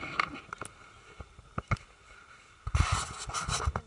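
Scratching and clicking on a handheld phone's microphone, then a louder rough rustle with a low rumble about three seconds in.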